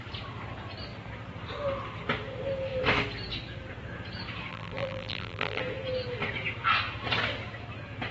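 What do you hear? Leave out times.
Two doves fighting on the ground, striking each other with their wings.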